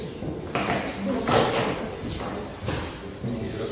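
A few light knocks and rustles of containers being handled on a table, about one a second, over faint murmuring voices.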